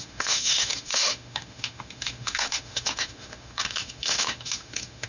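Plastic packaging of Baby Lips lip balms being handled and torn open: irregular crinkling and crackling with sharp clicks, in short bunches.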